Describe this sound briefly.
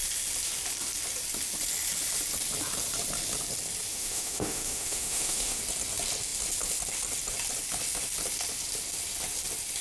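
Turkey thighs sizzling steadily as they brown in hot oil in a pan, over the fine rapid ticking of a wire balloon whisk beating egg yolks and sugar in a glass bowl, with a few sharper clinks of the whisk on the glass.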